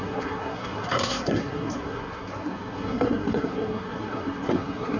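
A metal spoon and a stainless-steel bowl clinking and knocking together a few times, the loudest strikes a little over a second in, one of them leaving a short ring, then softer clinks later on.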